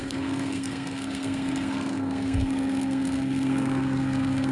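Bass boat's electric trolling motor running with a steady low hum, with a soft low bump about halfway through.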